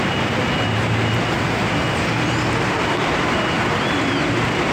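Steady city traffic ambience, an even rumble and hiss of distant road traffic, with a few faint high chirps.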